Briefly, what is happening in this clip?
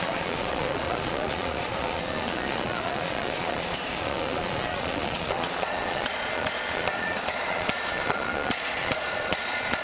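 A 5 cwt Massey power hammer forging a white-hot lump of reclaimed puddled wrought iron.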